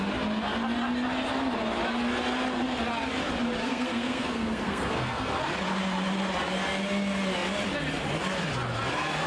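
Rally car engine running hard at high revs, its pitch holding steady, then dropping sharply twice, about halfway and near the end, as the throttle is lifted, before picking up again.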